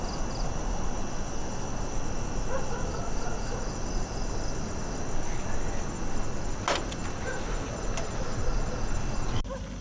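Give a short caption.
Night insects keep up a faint, steady high chirring, under loud rustling and footstep noise from the camera being carried.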